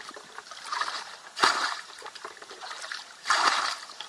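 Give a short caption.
Muddy water being bailed out of a shallow ditch with a plastic bucket.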